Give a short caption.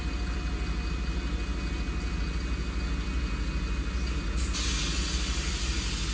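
Diesel engine and Voith automatic transmission of a 2009 MAN 16.240 city bus running, heard inside the cabin at the rear over the engine as a steady low rumble.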